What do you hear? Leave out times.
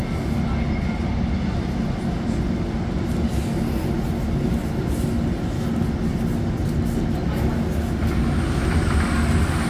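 Cabin noise of a Class 156 Sprinter diesel multiple unit on the move: a steady low rumble from the underfloor diesel engine and wheels on rail, with a constant hum.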